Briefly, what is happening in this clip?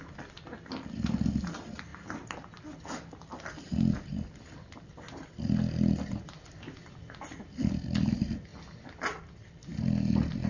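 Nursing American bully dogs, a mother and her puppies.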